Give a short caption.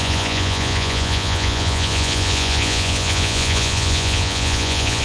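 Steady sizzling of food frying in a hot pan.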